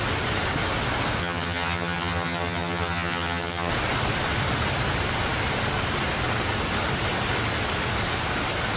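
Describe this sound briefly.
Steady rain falling, an even hiss that keeps on without breaks.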